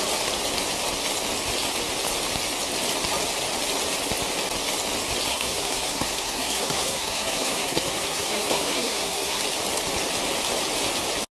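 Steady rainfall, a dense even hiss of drops, that cuts off suddenly into silence near the end.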